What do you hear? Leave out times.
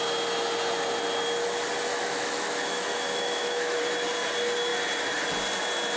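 Upright bagless vacuum cleaner running continuously as it cleans carpet, a loud steady rush of air with a constant high whine from its motor.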